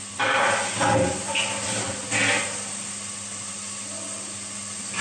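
A sudden sharp knock about half a second in, followed by a few lighter knocks. Near the end, ginger and garlic begin sizzling in hot oil as a wooden spoon stirs the pot.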